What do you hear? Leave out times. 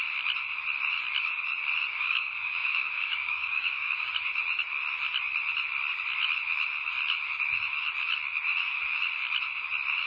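Dense chorus of frogs croaking steadily, with no pauses.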